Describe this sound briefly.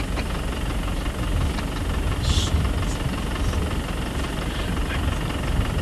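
Car engine idling steadily.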